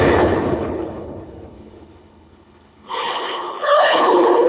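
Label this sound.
crying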